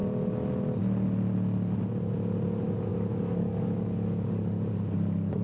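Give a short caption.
Yamaha R7's parallel-twin engine running through a Toce full-system exhaust while being ridden, its note rising and falling with the throttle.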